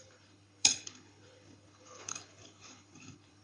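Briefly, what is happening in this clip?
Kitchen utensils clattering and clicking.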